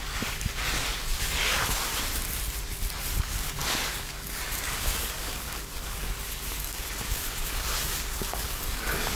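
Rambutan fruits being handled close to the microphone: soft rustling and scratching of their hairy rinds, with a few faint ticks.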